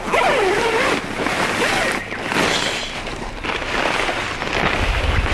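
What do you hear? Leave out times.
Nylon tent fabric rustling and crinkling as it is handled, with a zipper along the tent's door seam being pulled in short strokes.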